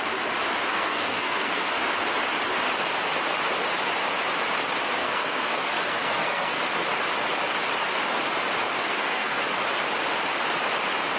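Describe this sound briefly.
Heavy rain falling steadily on foliage and grass: a dense, even hiss of drops.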